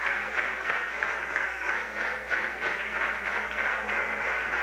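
Audience applauding: many people clapping together in a steady, dense ovation.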